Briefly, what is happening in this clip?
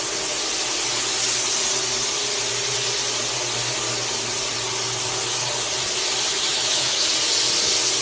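Single-disc rotary floor buffer running steadily as it buffs a parquet wood floor smooth: a constant motor hum under a bright hiss from the pad on the wood.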